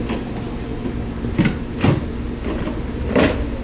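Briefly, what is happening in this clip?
Tins and a cardboard box being moved about inside a wooden cupboard.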